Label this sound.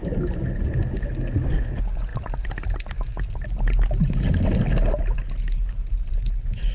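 water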